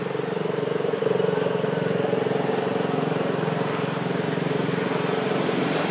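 A steady engine drone in the background, faint, getting a little louder toward the end.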